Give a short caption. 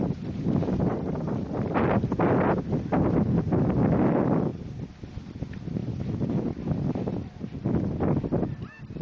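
Skis sliding and scraping over packed snow on a descent, mixed with wind buffeting the microphone.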